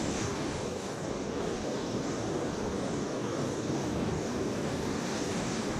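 Ocean surf breaking and washing up a sandy beach, a steady loud rush, with wind buffeting the microphone.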